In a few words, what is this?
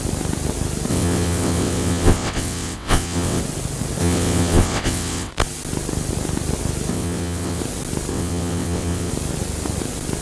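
recording noise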